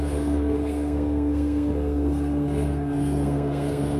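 Small boat's outboard motor running at a steady cruising speed, with water rushing and splashing off the hull.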